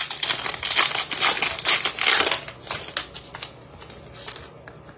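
Wrapper of a baseball card pack crinkling as it is torn open and the cards are slid out, the rustling dying down about three and a half seconds in.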